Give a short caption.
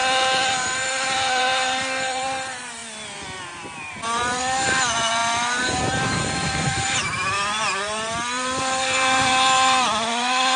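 Husqvarna 128R brushcutter's small two-stroke engine running at high revs.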